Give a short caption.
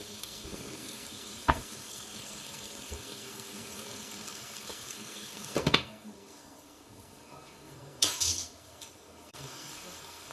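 Chicken pieces coated in spice powders sizzling in hot oil in a kadai, stirred with a steel spatula.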